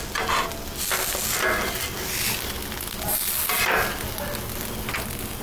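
Shredded chicken sizzling on a flat-top griddle while a metal spatula scrapes and scoops it, several short scrapes with a sharp clink about three and a half seconds in.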